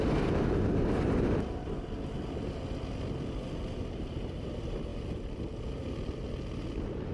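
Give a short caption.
Enduro motorcycle being ridden, heard from a helmet camera: a steady engine drone mixed with wind rush on the microphone.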